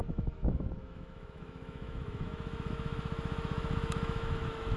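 A vehicle running on the road, with wind buffeting the microphone. About two seconds in, a steady whine comes up and the running noise builds.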